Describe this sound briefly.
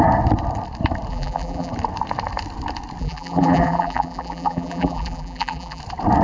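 Underwater sound picked up by a snorkeler's camera: muffled water gurgling and swishing.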